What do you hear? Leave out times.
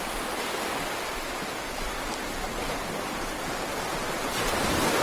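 Small waves breaking and washing up on a sandy beach.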